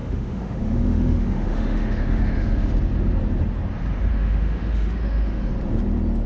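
A car driving along a street: a steady low rumble of engine and road noise, growing a little louder after about a second and a half.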